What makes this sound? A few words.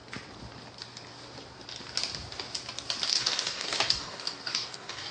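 plastic bag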